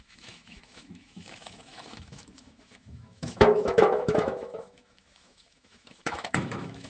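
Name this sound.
animal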